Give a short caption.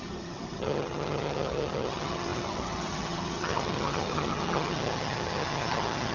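Food-factory machinery running: a bowl cutter churning fish paste and fish-paste forming machines, a steady mechanical drone with several held hum tones.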